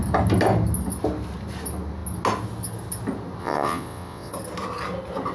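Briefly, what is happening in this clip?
Metal ladle stirring cooked rice in a metal pot, with irregular clinks and knocks as it strikes the pot's sides and bottom while the coconut tempering is mixed in.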